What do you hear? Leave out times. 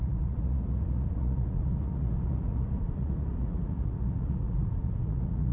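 2017 VW Golf GTD's 2.0 TDI four-cylinder diesel engine and tyres while driving at a steady speed. The sound is an even, low drone that holds steady throughout.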